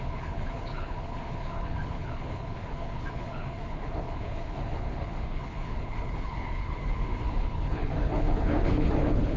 Tamsui Line, Taipei City - Tamsui Line (Taipei Metro)
from Beitou Station to Mingde Station, Binaural recordings, Zoom H4n + Soundman OKM II